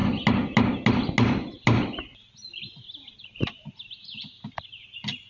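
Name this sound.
hammer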